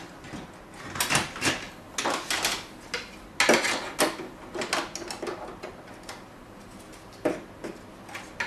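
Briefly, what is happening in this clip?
Irregular clicks, knocks and a few longer scrapes of parts being handled and fitted in an HP LaserJet P3005 laser printer during reassembly.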